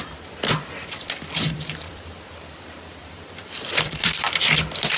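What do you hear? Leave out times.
Hands working sticky slime on a tabletop.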